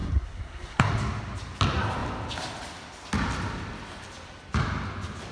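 Basketball bouncing and striking during play: four sharp thuds at uneven intervals of about one to one and a half seconds, each ringing out briefly in the large, hard-walled garage bay.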